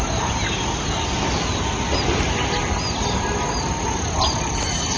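Outdoor ambience: a steady low rumble with faint bird calls and short chirps scattered through it.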